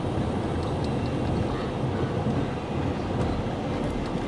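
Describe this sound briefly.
Road noise heard from inside a moving Mercedes-Benz car: a steady rumble from the tyres on worn, patched asphalt, with the engine and wind underneath.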